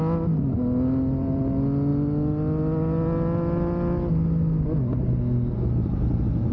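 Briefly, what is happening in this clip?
Sport motorcycle engine under way.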